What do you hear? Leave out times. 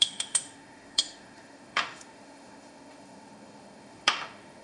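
Small ceramic ramekins clinking and knocking against each other as spices are tipped and tapped out of them into one bowl.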